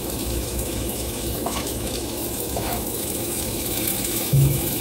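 Butter sizzling faintly under a sourdough grilled cheese sandwich frying in a nonstick pan, with scattered light crackles. A short low hum sounds once near the end.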